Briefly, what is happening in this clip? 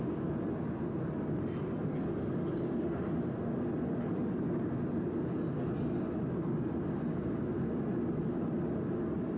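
Steady, loud hum of running workshop machinery: a laser mould welding machine and its water chiller, with a few faint clicks.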